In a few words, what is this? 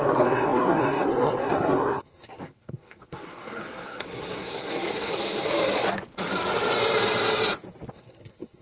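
drill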